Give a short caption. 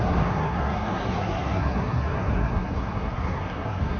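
Passing road traffic.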